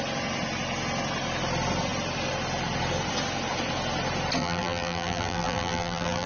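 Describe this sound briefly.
Heavy diesel machinery engine running at a steady speed, low and continuous, with small changes in its note now and then.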